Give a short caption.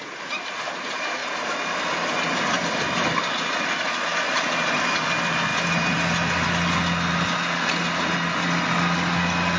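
New Holland T6070 tractor's diesel engine running steadily while pulling a Vicon RV 1601 round baler that is picking up hay.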